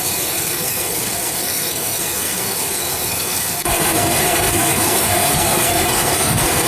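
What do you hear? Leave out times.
A large horizontal band sawmill running, its band blade cutting lengthwise through a big log: a steady, hissing sawing noise over a steady hum from the machine.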